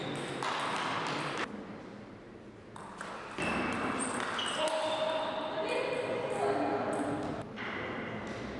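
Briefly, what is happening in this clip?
Table tennis ball clicking off paddles and the table, in short irregular runs of hits and bounces.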